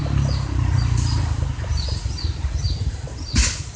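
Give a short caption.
A low engine hum that rises and falls throughout. Over it, a small bird chirps again and again in short falling notes.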